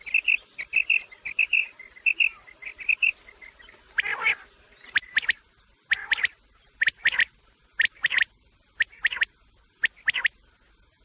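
Quail calling: quick paired chirping notes repeat under a second apart, then from about four and a half seconds in come louder, harsher paired calls about once a second. This is a quail call for luring quail in hunting.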